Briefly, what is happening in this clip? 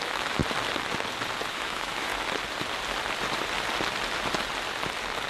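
Rain pouring steadily, with many sharp single drops tapping on the tarp overhead.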